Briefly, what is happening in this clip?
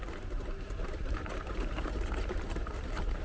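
A power wheelchair rolling over a dirt and gravel track: a steady low rumble with many small crunches and clicks from the tyres.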